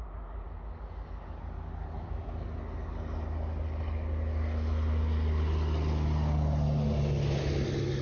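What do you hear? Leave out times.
A motor vehicle passing close by.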